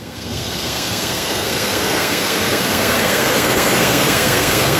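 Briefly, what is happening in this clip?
Water from a Mark VII ChoiceWash XT car-wash gantry spraying over the car, heard from inside the cabin.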